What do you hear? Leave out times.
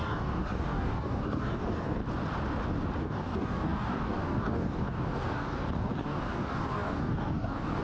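Steady wind and road noise from a vehicle driving at expressway speed, with wind rumbling on the microphone.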